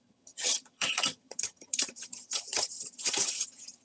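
Sealed trading-card box being opened by hand: a quick run of sharp clicks and scrapes of cardboard, with plastic wrap crinkling and tearing.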